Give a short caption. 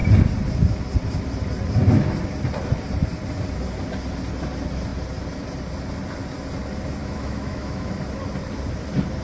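Construction site noise: heavy machinery running steadily.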